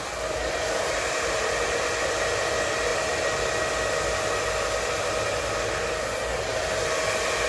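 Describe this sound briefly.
Hair dryer running continuously with a steady whine, blowing wet acrylic paint outward across a canvas in a Dutch pour.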